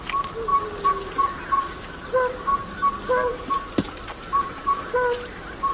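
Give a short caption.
Birds calling in the bush: runs of short repeated notes at two pitches, a higher and a lower one, go on throughout, with scattered higher chirps over them.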